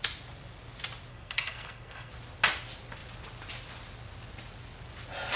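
Irregular sharp clicks and crackles of a plastic paint stencil and masking being peeled off and handled, with a short crinkling rustle near the end.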